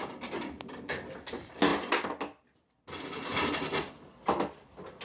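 Foosball table in play: a fast run of wooden and plastic knocks and clatter from the rods, figures and ball, stopping briefly a little after halfway.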